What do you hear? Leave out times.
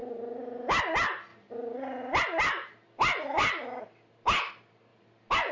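A small dog barks at its own reflection in a mirror: about a dozen sharp barks, several in quick doubles, with a held low growl between the first few barks.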